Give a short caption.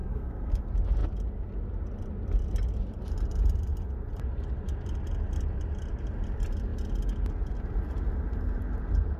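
Car driving along a paved road, heard from inside the cabin: a steady low rumble of engine, tyre and wind noise.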